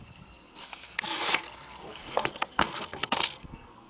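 Handling noise from a vintage gramophone motor and turntable: a scratchy scrape about a second in, then a run of sharp clicks and knocks, dying away near the end as the platter turns.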